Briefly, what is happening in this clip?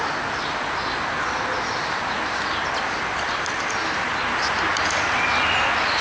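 Steady outdoor background noise with faint crackling clicks of cats crunching dry kibble, and a few faint chirps from birds.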